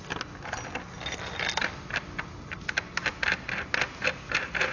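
A bunch of keys on a keychain jingling, with many light metallic clicks as a key unlocks and fingers turn a metal locking fuel-fill cap.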